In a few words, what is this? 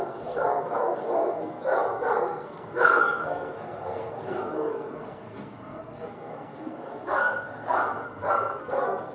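dog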